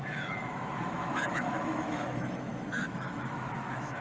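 A faint, muffled voice in short phrases over a steady low hum.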